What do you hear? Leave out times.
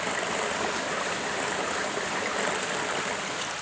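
Small woodland stream trickling steadily over mossy rocks.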